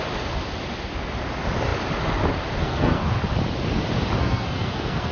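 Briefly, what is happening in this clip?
Ocean surf washing and breaking over shore rocks, with wind buffeting the microphone as a steady low rumble.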